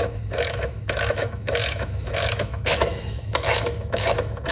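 Socket ratchet wrench clicking in short runs, about two strokes a second, as a suspension linkage bolt is tightened down.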